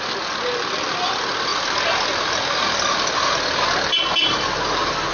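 Steady outdoor street noise of road traffic, with a vehicle horn giving two quick toots about four seconds in.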